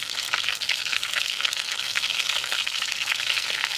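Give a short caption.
Peyek batter with small wader fish deep-frying in hot oil in a black pan.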